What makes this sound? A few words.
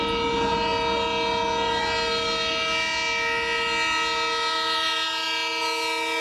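train horn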